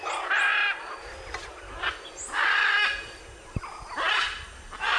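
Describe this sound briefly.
Blue-and-yellow macaw squawking.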